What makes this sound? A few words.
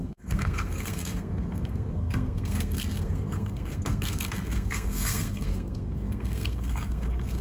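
wrap handling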